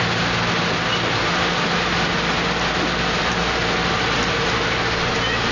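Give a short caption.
Small bulldozer's diesel engine running steadily while it pushes dirt and stone, its low note shifting a few times, under a steady hiss of rain.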